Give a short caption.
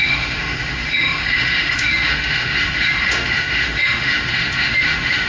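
HO scale Atlas Gold Series ALCO RS3 model diesel locomotive running slowly. Its sound decoder plays a steady low diesel engine rumble, mixed with the whir of the model's motor and gears and its wheels on the rails.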